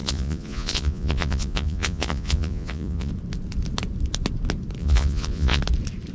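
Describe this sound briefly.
Wood campfire crackling.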